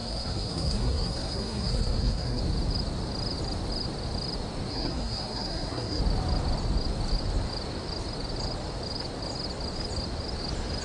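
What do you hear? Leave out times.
Crickets chirping steadily in a fast, even high-pitched pulse, a night-time ambience.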